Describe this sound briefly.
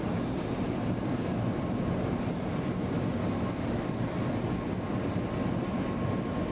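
N700-series Shinkansen train pulling into the station platform, slowing as its cars slide past.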